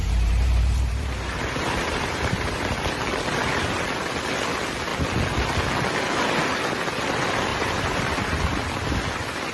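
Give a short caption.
Steady rain falling on foliage and garden beds, with an even hiss.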